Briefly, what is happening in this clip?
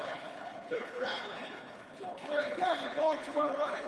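Indistinct voices echoing in an indoor ice rink.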